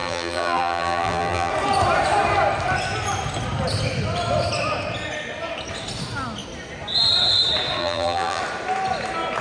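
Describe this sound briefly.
Basketball game in a reverberant gym.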